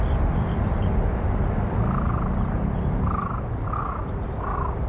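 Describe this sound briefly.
Steady rushing wind noise, with faint high bird chirps scattered throughout.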